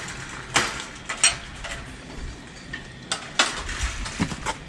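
A few scattered light clicks and knocks, with no steady sound under them.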